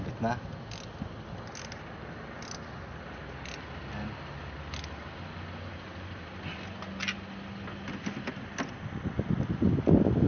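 Hand tools clinking against metal engine parts in a car's engine bay: scattered sharp clicks, then a louder stretch of rapid rattling near the end, as ignition parts are refitted on a non-running engine.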